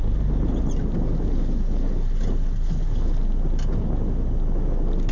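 Steady wind buffeting the microphone on a fishing boat's bow at sea, a dense low rumble throughout. Four faint clicks come about a second and a half apart.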